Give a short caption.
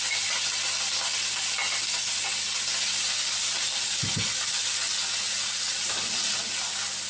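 Pieces of food slid from a plate into a frying pan of hot oil, setting off a loud sizzle all at once that slowly settles, while a wooden spatula stirs them, clicking and scraping against the pan now and then.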